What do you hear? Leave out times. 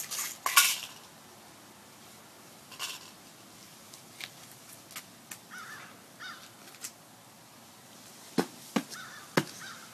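Scattered sharp clicks and knocks from a wrist slingshot being handled and shot.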